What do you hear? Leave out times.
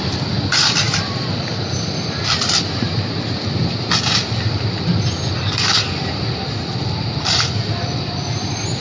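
Drill rifles being slapped and handled in unison by a silent drill platoon.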